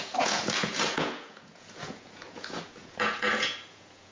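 Scissors cutting the packing tape of a cardboard box: a cluster of sharp snips and scrapes in the first second or so, another about three seconds in, and a single click near the end.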